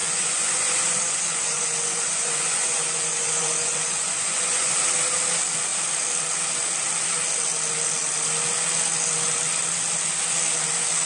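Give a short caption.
Corded angle grinder running steadily with a disc pressed against the plastic hood grille, grinding off excess hot glue; the motor's whine wavers slightly as the load changes.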